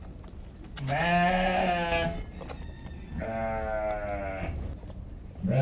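Young goat kids bleating: three long, wavering bleats, the loudest about half a second in, a fainter one about three seconds in, and a third starting near the end.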